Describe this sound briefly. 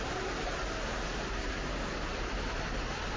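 Steady, even rushing hiss of a large indoor lobby's background noise, with no distinct events.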